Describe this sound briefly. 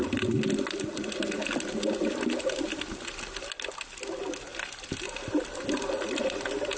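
Underwater sound on a rocky reef, picked up by a submerged camera: a constant crackle of small clicks.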